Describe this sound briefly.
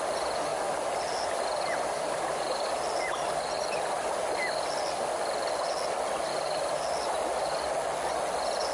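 Outdoor bush ambience.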